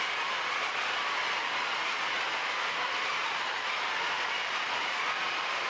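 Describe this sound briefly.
Disposable-glove production line running: the chain conveyor carrying rows of hand-shaped glove formers gives a loud, steady mechanical noise.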